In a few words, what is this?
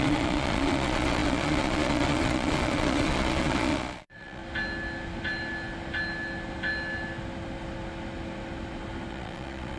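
train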